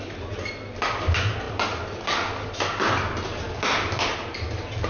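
Badminton rally: sharp racket strikes on the shuttlecock come about once a second, mixed with footfalls and brief shoe squeaks on the court.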